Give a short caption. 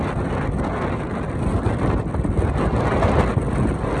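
Wind buffeting the microphone of a motorbike in motion: a steady rushing noise that swells and dips, with the sound of the ride underneath.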